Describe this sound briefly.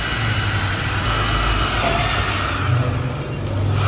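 Cordless drill running, its bit boring into a grey metal or plastic pipe frame.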